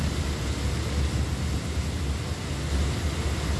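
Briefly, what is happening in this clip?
Wind buffeting the microphone in a steady low rumble, over the running noise of a high-speed ferry and the rush of its churning wake.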